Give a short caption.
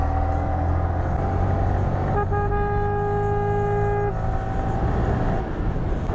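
Yamaha R15 V3 single-cylinder motorcycle engine running under way, with wind on the helmet-mounted microphone.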